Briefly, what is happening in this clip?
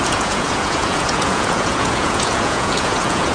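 Steady rain falling, with frequent sharp ticks of individual drops striking close by.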